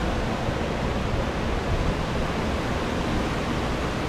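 Steady rushing air noise of flood-drying equipment running: floor air movers and dehumidifiers.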